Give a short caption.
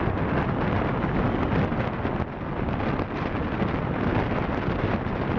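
Airflow rushing over a tandem hang glider in flight, buffeting the microphone as a steady, loud wind rush.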